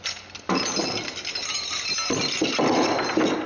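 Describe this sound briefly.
A sackful of old metal plumbing fittings, brass valves among them, tipped out onto a wooden workbench: a few light clinks.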